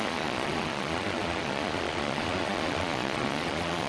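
Steady background noise: an even hiss with a low hum beneath it.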